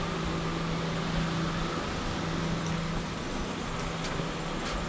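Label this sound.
ambient noise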